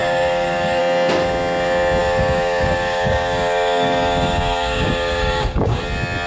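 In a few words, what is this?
trim motor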